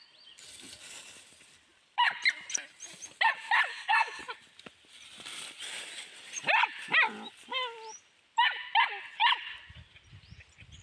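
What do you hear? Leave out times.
Puppy barking in play: quick high-pitched yaps in bursts of three to five, over and over with short pauses, with a few brief whining glides between bursts.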